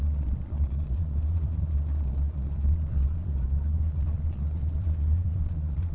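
Steady low road rumble of a tour coach travelling at speed, heard from inside the passenger cabin.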